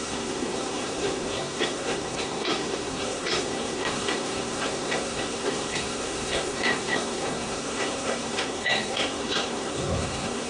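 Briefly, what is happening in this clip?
White beans frying in an iron pan.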